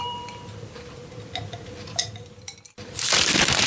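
A glass clink ringing and fading away, followed by a couple of faint ticks. About three seconds in the sound cuts out for an instant, then there is a burst of noise lasting about a second.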